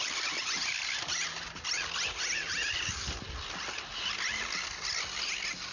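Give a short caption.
Kyosho Turbo Optima electric RC buggy running hard on a dirt track: the whine of its 10.5T brushless motor and gears rises and falls with the throttle over the noise of the tyres on loose dirt.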